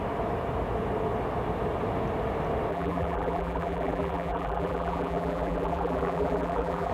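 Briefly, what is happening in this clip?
A large bulk carrier passing close under way: a steady rumble of engine and water noise with a faint hum, growing slowly louder as the ship's stern and accommodation block draw near.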